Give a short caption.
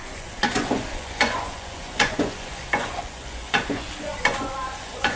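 Wooden spatula stirring and tossing mushrooms and bell pepper in a hot nonstick wok.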